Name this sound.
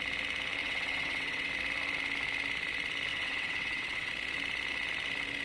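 machine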